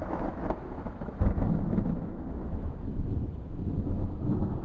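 Thunder from an approaching thunderstorm rumbling long and low, swelling louder about one and a half seconds in.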